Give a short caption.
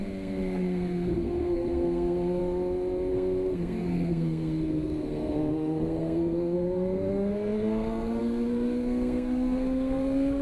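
Kawasaki Z900's inline-four engine running under way, its note sinking and rising slowly with the throttle.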